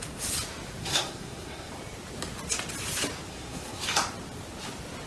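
Several brief, soft rustles of card word flashcards being swapped and slid by hand, coming about once a second over faint room tone.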